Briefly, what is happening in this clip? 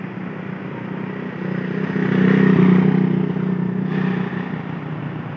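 Diesel truck and buses driving past close by one after another. Each engine rumble swells and fades as the vehicle goes by.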